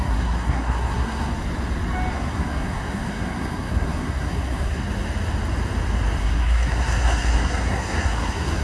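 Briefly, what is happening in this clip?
A passenger tour boat's engine running with a low, steady rumble as the boat comes in slowly to the quay.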